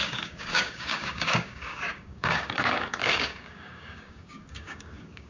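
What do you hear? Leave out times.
Steel manual-transmission gear and synchronizer parts clinking and rattling against each other and the bench as they are picked up and handled, in several short bunches of metallic clicks.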